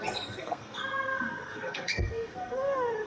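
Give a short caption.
Badminton rackets striking shuttlecocks in scattered sharp clicks.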